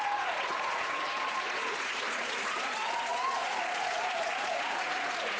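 An audience applauding, with a few voices calling out over the clapping.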